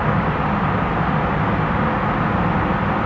DIA:, Beacon, NY, Verenigde Staten - Richard Serra installation
Sound of the airconditioning recorded from inside a Richard Serra installation. Zoom H4n Pro